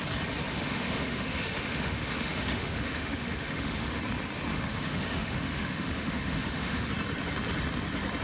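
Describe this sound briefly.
Steady low rumble of an Indian Railways passenger train running at speed, heard from inside a coach, with rushing air noise and no pauses.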